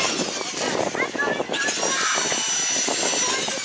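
Traxxas Rustler RC truck's motor and drivetrain giving a high whine, steady for a couple of seconds from about halfway in and dropping slightly as it stops, with people talking in the background.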